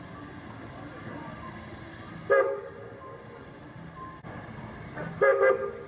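Steam whistle on the Walt Disney World Railroad's steam locomotive #4, the Roy O. Disney: one short toot, then about three seconds later two toots in quick succession. Two short blasts are the standard whistle signal to release brakes and proceed.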